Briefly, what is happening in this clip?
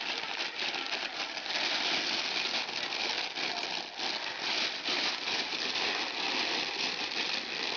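A cat's crinkle tunnel rustling and crackling almost nonstop as a puppy plays with it.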